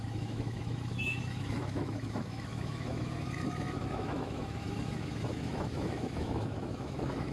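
Honda SP motorcycle's single-cylinder engine running steadily as the bike is ridden at an even pace, a continuous low hum with road noise over it.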